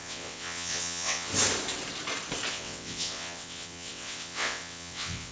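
A Norwegian Elkhound mother and her week-old puppies moving in a whelping box: scattered small dog sounds, faint puppy whimpers and the scuffle of paws on the floor.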